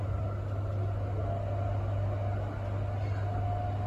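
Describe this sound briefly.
Transperth A-series electric multiple unit heard from inside the carriage while running: a steady low hum and the rumble of wheels on track, with a faint whine that rises slightly in pitch as the train picks up speed.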